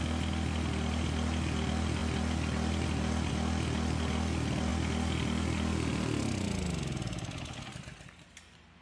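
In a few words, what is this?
tiller engine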